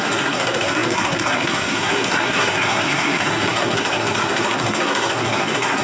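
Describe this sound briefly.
Diesel injection pump test bench running a new fuel injection pump under test, a steady rapid mechanical rattle of the bench drive and the pump's injectors firing.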